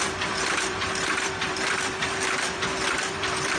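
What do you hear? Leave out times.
Automatic tinplate can body-making machine running at speed.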